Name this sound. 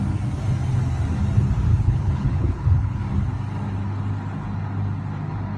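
washing machine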